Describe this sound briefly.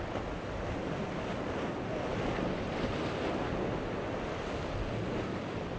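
Surf breaking and wind buffeting the microphone, with the low drone of an Intrepid's triple Yamaha 300 outboards running through the chop.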